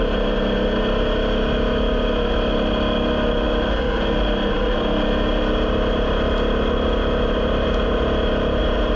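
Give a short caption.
Onboard sound of a 1200cc Volkswagen air-cooled flat-four in an Elfin Crusader Formula Vee, running hard at racing revs. Its note rises and falls slowly.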